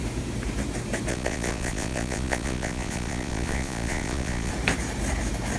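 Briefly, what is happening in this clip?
Colored pencil scratching on paper in short, repeated shading strokes, faint, with a few light taps.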